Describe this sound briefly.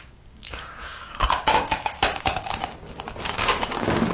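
Close-miked mukbang eating sounds: crunching and chewing of hard blue snacks.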